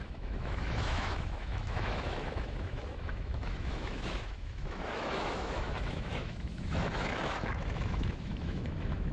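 Edges carving turns in snow on the way down a ski trail, a hissing scrape swelling with each turn about every second or so, over a steady low rumble of wind on the microphone.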